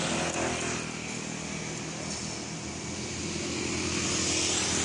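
A small engine running steadily and growing louder about four seconds in.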